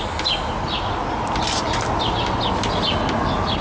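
Small birds chirping over and over in the background, with a few faint clicks from the gear-oil tube being handled.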